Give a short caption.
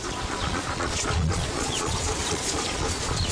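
A dog panting steadily.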